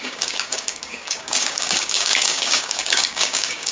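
A paper snack bag rustling and crinkling in the hands, mixed with close-up chewing of crisp fresh apple slices. It is a quick run of small, crisp clicks and crackles that gets busier about one and a half seconds in.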